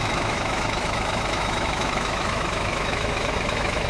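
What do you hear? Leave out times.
Ford Ranger pickup driving along a dirt road, heard from inside the cab: steady engine and tyre noise.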